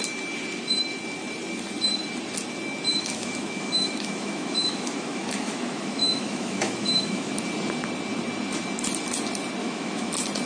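Daikin FTNE35MV14 split air conditioner's indoor unit giving short high beeps, about ten at uneven intervals, each acknowledging a press on its wireless remote. Soft clicks of the remote's buttons sound over the steady hiss of the unit's fan.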